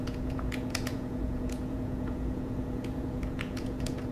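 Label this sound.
calculator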